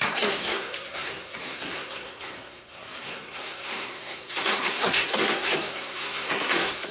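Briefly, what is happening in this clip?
Wire dog crate rattling and clanking as an excited Labrador moves about inside it and the crate door is opened.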